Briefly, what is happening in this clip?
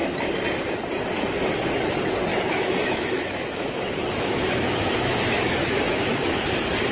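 Double-stack container freight train rolling past close by: steady noise of its well cars' steel wheels on the rails, with a faint steady tone under it throughout.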